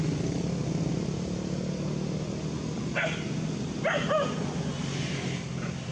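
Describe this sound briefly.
A dog barking.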